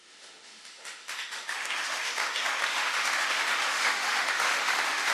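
Audience applauding: clapping starts faintly about half a second in and swells within a second to steady applause.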